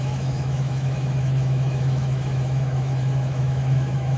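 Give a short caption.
Nano quadcopter in flight: a steady low hum with a higher propeller whine that wavers slightly in pitch.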